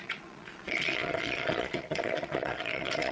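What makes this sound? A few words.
ice cubes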